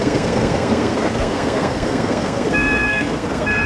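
A long Gauge 1 model train rolling past on its rails, a steady rumble of wheels on track. From about three seconds in, a high beep sounds twice, each about half a second long and about a second apart.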